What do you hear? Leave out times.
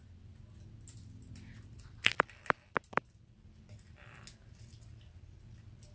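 Canary-winged parakeet cracking black-oil sunflower seeds with its beak: irregular sharp clicks and cracks of the shells splitting.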